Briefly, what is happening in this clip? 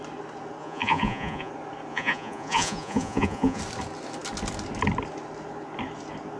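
Irregular short clicks and crinkles of aluminium foil and a plastic marinade injector as hands press and inject pieces of meat on a foil-lined baking sheet.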